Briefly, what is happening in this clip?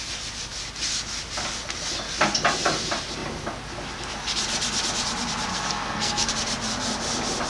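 Cloth rag rubbing across a cast iron bandsaw table in repeated back-and-forth strokes, wiping off sprayed-on rust remover and the rust it has loosened.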